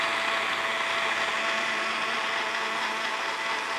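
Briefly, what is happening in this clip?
Countertop electric blender running steadily, grinding tiger nuts and ginger with a little water into a milky pulp.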